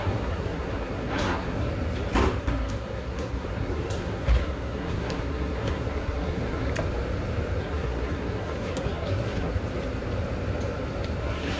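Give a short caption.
Metal utensils clicking and clinking against a bowl, about seven sharp knocks spread through, as scissors cut a whole squid and chopsticks and a spoon work the bowl, over a steady low hum.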